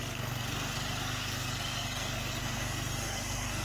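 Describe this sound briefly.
Ariens Zoom 1840 zero-turn mower's 18 hp Kohler engine running steadily as the mower is driven through long grass.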